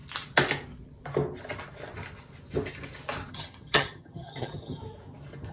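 Hands handling a small clear plastic bag of screws and the product packaging: a handful of separate sharp crinkles and clicks, the loudest about three and a half seconds in.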